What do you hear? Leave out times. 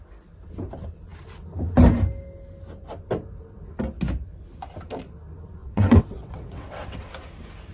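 Kitchen handling sounds: sharp knocks and clicks as a stainless mug and other items are handled and set down on the counter.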